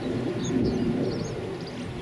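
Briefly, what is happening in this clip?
Low rumble of a Eurofighter Typhoon's twin Eurojet EJ200 turbofans, heard from afar as the jet comes in to land.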